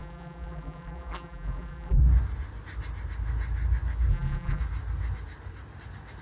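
A dull thump a little over one and a half seconds in, then a paintbrush working wet watercolour paint in a run of quick, light scrubbing strokes, mixing the colour.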